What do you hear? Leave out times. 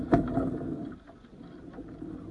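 Floodwater splashing and sloshing around a capsized small duck boat as it is heaved upright by hand, with a couple of sharp knocks from the hull.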